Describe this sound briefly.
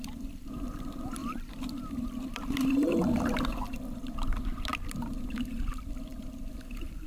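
Muffled underwater sound picked up by a camera in a waterproof housing.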